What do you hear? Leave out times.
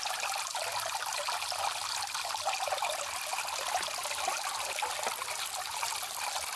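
Small tiered concrete garden fountain running, water trickling and splashing steadily into the pond.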